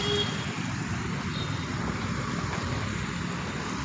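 Steady outdoor background noise: a low, uneven rumble with an even hiss over it.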